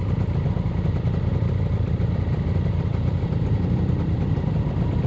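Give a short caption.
Yamaha SS motorcycle engine running steadily while riding, with a constant low rumble of engine and road noise.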